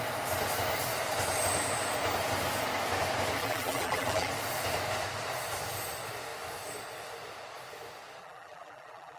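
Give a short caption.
JR East Series E231-1000 electric commuter train passing.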